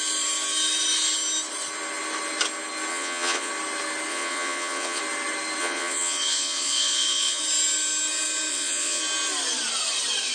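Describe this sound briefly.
Table saw running with a steady whine and cutting through a board.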